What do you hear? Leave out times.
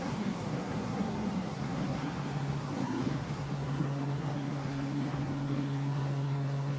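Wind and water rushing steadily past a coastal passenger ship underway.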